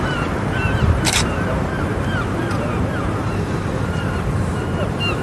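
Small birds chirping repeatedly over a steady low rumble, with a single sharp click about one and a half seconds in.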